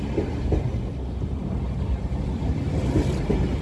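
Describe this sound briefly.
Double-deck Intercity 2 passenger coaches rolling past close by, a steady low rumble of wheels on the rails.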